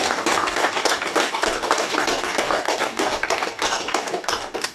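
Audience applauding: many hands clapping, thinning and dying away near the end.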